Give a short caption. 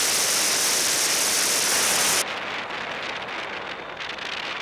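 Wind rushing over a bike-mounted camera's microphone while riding. The rush fades to a quiet lull as the bike slows to a stop at an intersection.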